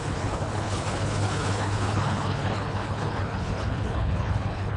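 Steady low drone of aircraft engines passing overhead.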